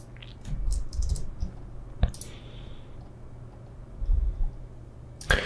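A few faint, scattered keystrokes on a computer keyboard, with one sharper click about halfway through.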